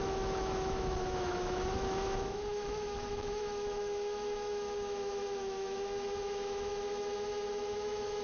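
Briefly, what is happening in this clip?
Small multirotor drone's electric motors and propellers whining at a steady pitch.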